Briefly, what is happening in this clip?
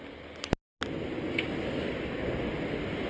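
A Hong Kong double-decker tram running along its tracks, heard from on board: a steady rumble and rattle of wheels on rails with a few sharp clicks.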